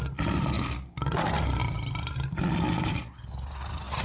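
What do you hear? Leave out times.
A lion roaring.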